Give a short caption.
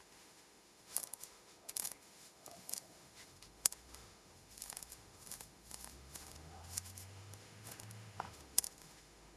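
Castor seeds being cracked between a small hand-held stone and a larger rock: a run of sharp, irregular cracks and taps, stone on shell and stone on stone.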